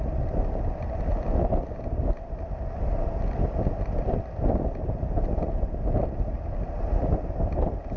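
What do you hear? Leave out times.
Wind rushing and buffeting over a microphone on a motorcycle that is riding strapped to the deck of a moving flatbed tow truck, over the truck's steady engine and road noise.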